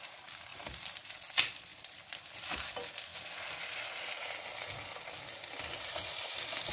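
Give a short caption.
Food sizzling in a pan, a steady hiss, with occasional sharp clicks of a utensil against the pan.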